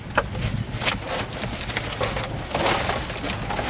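Irregular clicks and short scraping noises, thickest about three seconds in.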